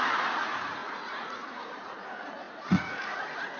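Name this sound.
audience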